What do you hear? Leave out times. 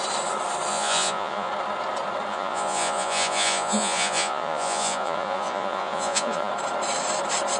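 Wood lathe running with a hand-held scraping tool held against the spinning wooden vase: a steady running hum with an uneven scraping hiss from the cut.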